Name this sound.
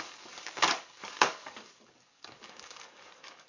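cardboard box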